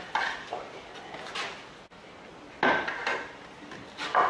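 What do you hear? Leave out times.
Steel pry bars clanking and scraping against the rubber track and undercarriage of a John Deere CT322 compact track loader as the track is levered over the front idler. It comes as a string of irregular metallic knocks.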